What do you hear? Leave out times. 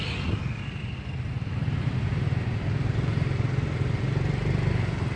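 Motorbike running along a road at speed, heard from the pillion seat: a loud, steady rumble with surrounding road traffic.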